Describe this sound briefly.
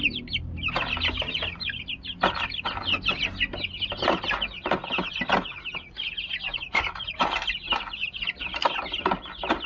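A flock of 38-day-old Silver Laced Wyandotte chicks peeping and cheeping continuously. Frequent short sharp taps and scuffs run under the calls, fitting the chicks scratching and pecking at the gravel floor.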